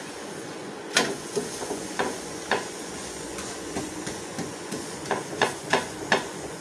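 Wooden spatula tapping and pressing on a tawa while a chapati is turned and cooked: about ten sharp, irregular taps, clustered near the end, over a steady faint hiss.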